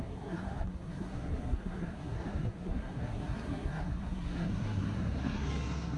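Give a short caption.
Wind buffeting a handlebar-mounted action camera's microphone while riding a bicycle.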